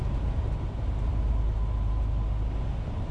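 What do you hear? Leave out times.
MAN TGX 470 truck's diesel engine droning steadily as heard from inside the cab while driving.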